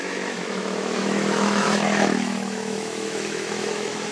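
A motor engine droning steadily, swelling louder about one and a half seconds in and then easing off, like a vehicle or aircraft passing.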